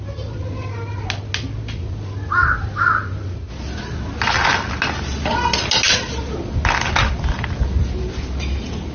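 Pomegranate seeds being put into and spread around a clear plastic tray: rustling clatter and sharp clicks of seeds and plastic, the loudest clicks about six seconds in. Earlier come two short calls in quick succession.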